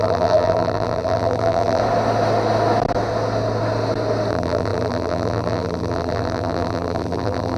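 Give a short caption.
Small motorboat's outboard motor running steadily under way, with water and wind noise.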